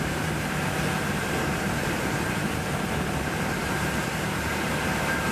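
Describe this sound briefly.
Steady drone of a boat's diesel engine mixed with rushing water and wind noise, heard from aboard a vessel running alongside.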